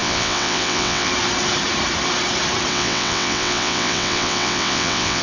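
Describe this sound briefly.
Ship's ventilation or air-conditioning blower on the deck of a docked paddle-wheel boat, running as a loud, even rush with a steady low hum and a faint high whine.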